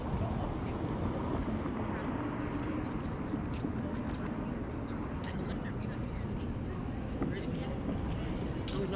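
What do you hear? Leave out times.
Busy city street ambience: traffic running by.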